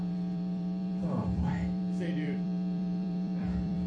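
Steady electrical mains hum in the sound system, a low buzz with a string of overtones above it. Faint voices come through briefly about one and a half seconds in.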